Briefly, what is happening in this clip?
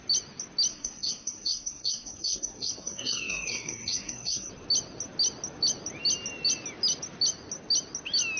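Eagle calling.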